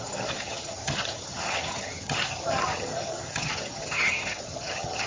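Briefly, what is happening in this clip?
Fingers mixing cooked rice with cauliflower curry on a plate: soft, quiet squelching and rustling, with three sharp clicks of fingers against the plate.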